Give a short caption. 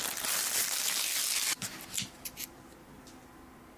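Plastic and paper packaging of Pucchin Purin pudding cups crinkling and tearing as the three-pack is handled and unwrapped.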